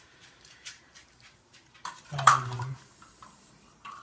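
Light clicks and clatter of kitchen utensils and crockery on a countertop. About two and a half seconds in comes a short, low, humming vocal sound, and a brief higher one follows near the end.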